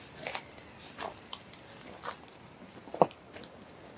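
Footsteps crunching on wood-chip mulch: a handful of faint, scattered steps, one a little past three seconds in the sharpest.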